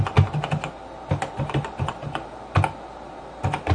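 Typing on a Tandy TRS-80 Model 100 portable computer's keyboard: quick, irregular runs of key clicks broken by short pauses about a second in and again near three seconds.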